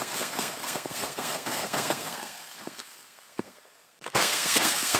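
Snow being swept by hand off a tent wall, sliding down the fabric with a crackling hiss that fades away after about three seconds. A little over four seconds in, a louder, rougher rush of snow noise starts suddenly.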